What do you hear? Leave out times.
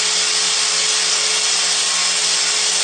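Small handheld high-speed rotary tool grinding and sanding an oak walking stick, running with a steady high whine.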